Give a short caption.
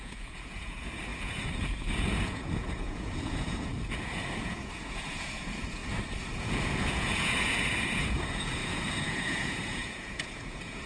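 Water rushing and splashing along the hull of a sailboat moving fast under spinnaker, with wind buffeting the microphone.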